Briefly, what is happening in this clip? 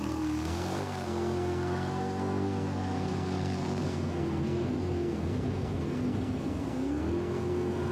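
Racing jet boat engine running hard at close range.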